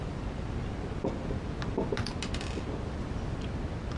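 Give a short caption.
Precision screwdriver unscrewing small stainless steel screws from a plastic housing: scattered light clicks and taps, with a few faint short squeaks.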